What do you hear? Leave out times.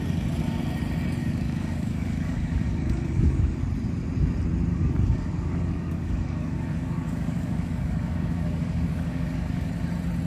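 Steady city road traffic.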